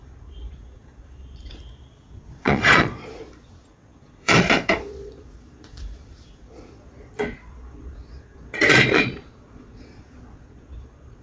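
Plates and cookware clattering as they are handled: three short bouts of knocks and scrapes, about two and a half, four and eight and a half seconds in, with a fainter knock in between.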